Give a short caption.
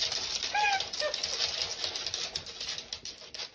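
Rapid clicking and scrabbling of a small dog's claws on a hardwood floor.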